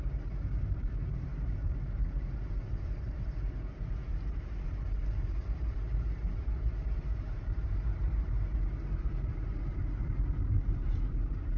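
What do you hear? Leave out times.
Steady low rumble of a car driving along a road, heard from inside the cabin: engine and tyre noise.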